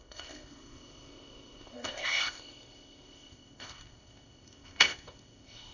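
Metal slotted spatula on a plate: a short scrape about two seconds in as a mini pizza is slid into place, then a single sharp clink against the plate about five seconds in.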